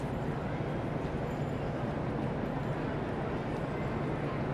neoscenes: Grand Central Great Hall